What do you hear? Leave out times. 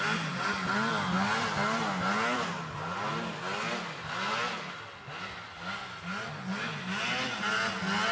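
Ski-Doo snowmobile engine running under load through deep snow.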